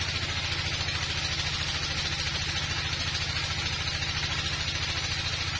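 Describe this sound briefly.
Large log bandsaw running steadily while resawing a teak log into slabs: a constant machine drone that holds level throughout, with no change in pitch.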